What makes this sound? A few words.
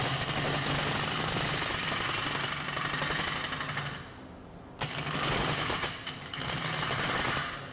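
wood lathe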